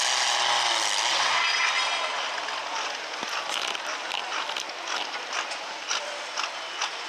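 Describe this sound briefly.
Farmall tractor engine running hard at high throttle under the load of a pulling sled.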